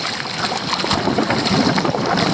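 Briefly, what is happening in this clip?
Floodwater rushing and splashing at a leaf-blocked roadside drain, an uneven noise that swells and dips, with wind buffeting the microphone.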